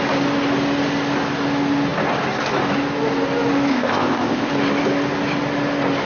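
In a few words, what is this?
excavator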